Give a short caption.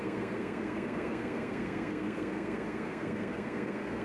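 New York City Subway R188 train running, a steady loud noise of motors and wheels on rail.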